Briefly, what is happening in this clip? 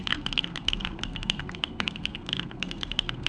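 Continuous fast typing on a Neo65 mechanical keyboard with hand-lubed Bsun Aniya switches, a carbon-fibre plate, mid foam in the case and GMK Grand Prix keycaps: a dense, rapid run of keystroke clacks.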